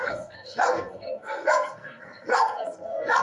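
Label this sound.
dog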